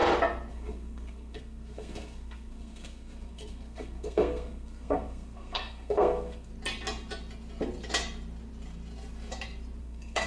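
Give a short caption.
Irregular metallic clinks and taps of a wrench and bolts against the cast-iron housing of a 1950 LeBlond Regal lathe as it is unbolted.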